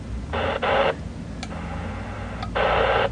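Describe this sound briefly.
Receiver static hissing from a Yaesu FT-857 transceiver's speaker, cutting out and back in a few times as the radio is stepped through frequencies, with a few sharp clicks from its front-panel buttons.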